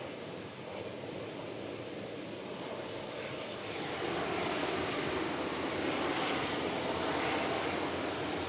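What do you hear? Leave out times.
Boeing 737-400 freighter's CFM56 jet engines running at low thrust as it taxis.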